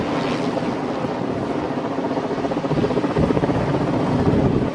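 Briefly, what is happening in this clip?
Westland Wessex helicopter in flight overhead.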